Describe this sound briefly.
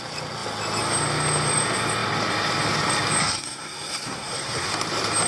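1999 Honda CR-V's four-cylinder engine running as it crawls over a rough bush track, with scattered knocks and rattles from the body and its roof load.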